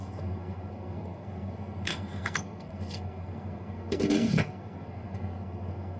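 Kitchen sounds while cooking: a steady low hum, a short run of clinks about one and a half seconds in, and a louder clatter about four seconds in.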